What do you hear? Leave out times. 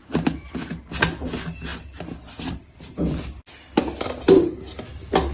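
Irregular knocks and scrapes of kitchen food preparation, about a dozen separate strikes with short gaps, from hard utensils or food being handled on a hard surface.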